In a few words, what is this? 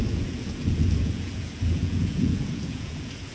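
thunder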